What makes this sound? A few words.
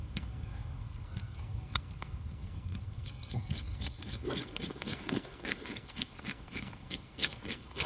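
scraping tool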